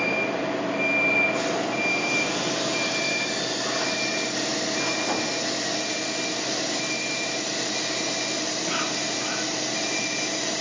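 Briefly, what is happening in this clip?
ATC CNC router on its test run.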